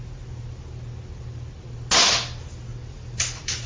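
A Mondial RO71 .177 spring-piston air pistol fires once, a single sharp crack about two seconds in that dies away quickly. About a second later come two faint, quick clicks.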